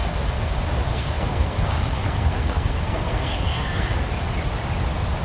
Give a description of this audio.
Birds singing, Wind, In the woods, Aircraft flying through, Zoom H2n MS+XY